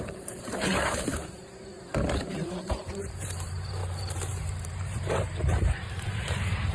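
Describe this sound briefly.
Bumblebees buzzing in a steady, slightly wavering hum, with scattered knocks and rustles of hands working soil and grass.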